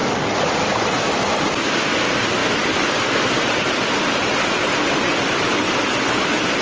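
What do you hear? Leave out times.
Water pouring through the sluice gates of a small concrete dam and rushing down a concrete chute.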